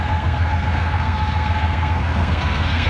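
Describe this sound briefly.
Union Pacific coal train and its rear diesel pusher locomotive rumbling by in the distance, with a thin steady high tone over it, mixed with cars passing on the road.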